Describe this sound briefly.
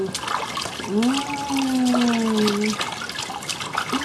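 Water splashing and trickling in a plastic baby bathtub as a newborn is washed by hand.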